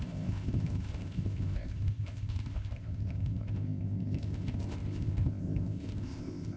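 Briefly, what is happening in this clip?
Inside a moving car in the rain: steady low engine and tyre rumble on a wet road.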